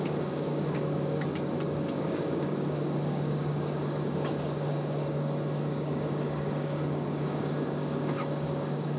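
Steady cabin drone of a C-2A Greyhound's twin T56 turboprop engines and propellers, heard from inside the cargo cabin, with a strong constant low hum under a wide rush of noise.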